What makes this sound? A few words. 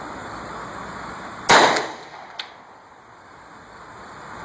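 carbine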